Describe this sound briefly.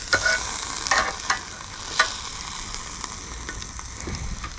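Softshell crabs sizzling on a hot charcoal grill grate.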